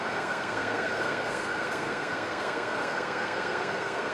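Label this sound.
machine drone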